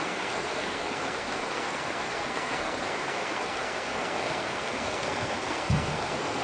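Steady rush of flowing river water, with a soft low thump about six seconds in and a sharp click near the end.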